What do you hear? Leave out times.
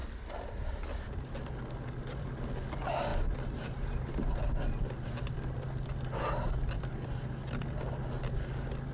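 Mountain bike being ridden.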